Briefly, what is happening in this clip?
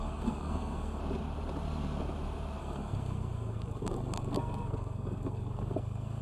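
Honda Vario 125 scooter's single-cylinder engine running steadily under way.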